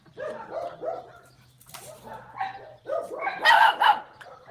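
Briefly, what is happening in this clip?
Miniature Xoloitzcuintli puppies barking and yipping as they play-fight.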